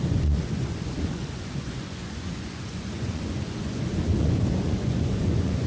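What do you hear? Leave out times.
Torrential rain with rolling thunder: long low rumbles.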